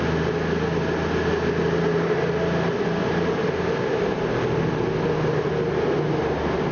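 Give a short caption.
Class 222 Meridian diesel multiple unit's underfloor diesel engines running at the platform.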